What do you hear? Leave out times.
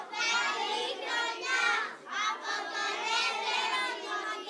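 A group of children singing together in unison, loud phrases with short breaks between them.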